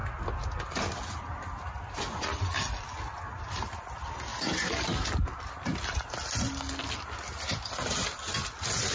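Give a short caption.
Footsteps and handling noise of people moving through a collapsed barn's debris.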